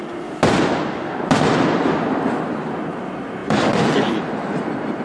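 Fireworks display: aerial shells bursting in three loud booms, the first two close together and the third about two seconds later, each trailing off in a fading rumble.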